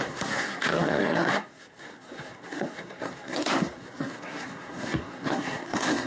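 A package being opened and handled by hand: a loud scraping burst about a second in, lasting under a second, then scattered scrapes, rubs and clicks.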